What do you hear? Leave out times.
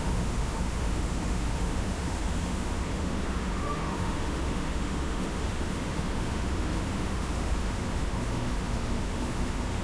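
Spray booth ventilation fans running: a loud, steady rush of moving air with a deep rumble underneath.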